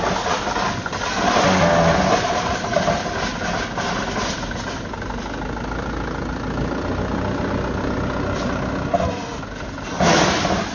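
Mitsubishi Fuso dump truck's diesel engine running as the truck rolls slowly along a dirt track, with a steady low drone that grows stronger in the middle.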